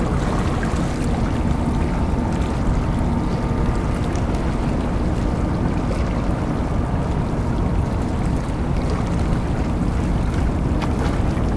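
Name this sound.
tugboat engine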